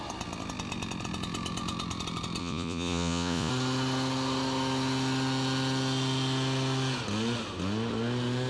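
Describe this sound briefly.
Small gasoline engine of handheld lawn equipment revving up to full speed and dropping back to idle again and again.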